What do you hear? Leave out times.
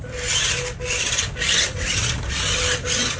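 WPL C64-1 RC truck's small electric motor and plastic gearbox whirring with a raspy sound in short, uneven surges as it is driven and steered. Its tyres scuff on a hard wooden floor.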